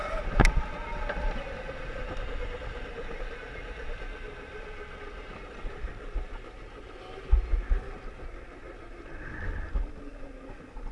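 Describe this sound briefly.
Electric motor of a custom 3000 W, 72 V Puch Maxi moped whining under way on a bumpy dirt trail.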